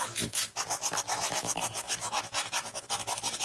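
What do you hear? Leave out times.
Mechanical pencil scratching faintly on paper in quick, short, repeated strokes.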